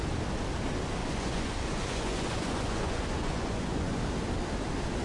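Ocean surf rushing and breaking, a steady loud wash of churning whitewater.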